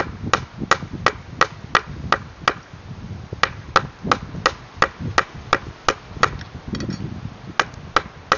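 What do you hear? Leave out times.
Hand hammer striking an iron rod on a hammer head used as an anvil, set in a wooden stump.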